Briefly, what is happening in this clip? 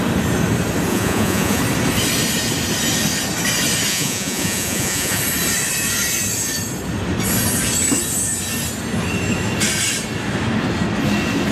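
Freight cars (steel coil cars and covered hoppers) rolling past close by: a steady rumble and clatter of steel wheels on rail, with high-pitched wheel squeal that comes and goes.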